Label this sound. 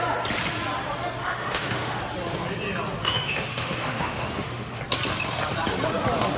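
badminton racket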